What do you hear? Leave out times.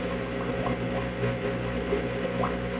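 Steady background hum with hiss, and a few faint ticks scattered through it.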